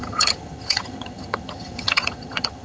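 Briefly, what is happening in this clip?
Irregular plastic clicks, taps and rattles of a handheld infrared thermometer being handled as a 9-volt battery is fitted into its grip compartment, with light metallic jingling from the carabiner clip on its handle. A faint steady hum runs underneath.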